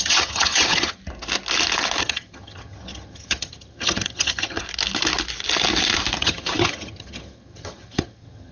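Foil wrapper of a Pokémon trading-card booster pack being torn open and crinkled in the hands, in several loud rustling bursts. It goes much quieter near the end, with one light click as the cards are handled.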